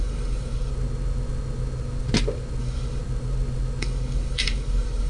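Wire cutters snipping a diode's wire leads: three sharp clicks spread over a few seconds, the last the loudest.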